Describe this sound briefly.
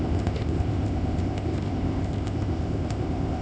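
Steady low background hum with a few faint, light clicks scattered through it.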